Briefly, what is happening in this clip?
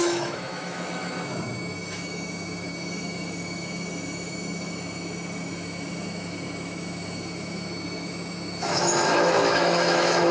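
Mechmate CNC router's endmill milling 10 mm S355MC steel plate: a loud, steady cutting noise with a held tone.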